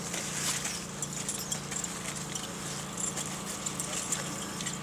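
A small engine running steadily with a low hum, while diving gear clicks and rattles as it is handled.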